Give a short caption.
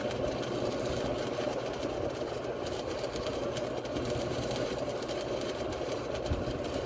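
Lincoln Idealarc 250 transformer welder humming steadily.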